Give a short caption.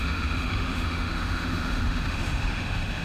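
Steady low engine rumble.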